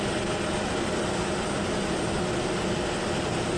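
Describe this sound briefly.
Steady, even engine noise of distant traffic in a city, a continuous rumble and hiss with no distinct events.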